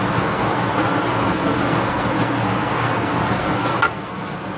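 Steady whooshing hum of a laminar flow hood's blower fan running. There is a sharp click a little over three and a half seconds in, after which the hum is slightly quieter.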